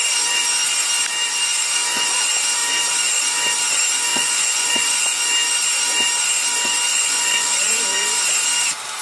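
Large cordless grinder running with a wet number-two diamond polishing pad on a seam in a Fantasy Brown stone countertop: a steady high whine with the pad rubbing on the stone. The motor stops near the end.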